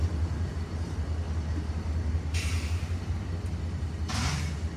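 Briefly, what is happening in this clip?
Freight train of covered hopper cars rolling slowly past with a steady low rumble.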